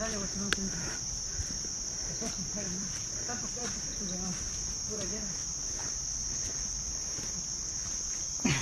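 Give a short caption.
Insects droning steadily at a high pitch.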